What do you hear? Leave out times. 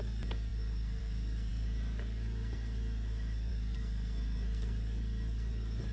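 A steady engine drone with low, even tones that do not change. A few light clicks and knocks come on top as the truck's jack holder and its fastener are handled.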